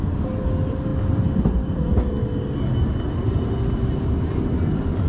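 Steady low rumble of a rail vehicle running past on the street, with a faint held whine that steps down slightly in pitch about halfway through.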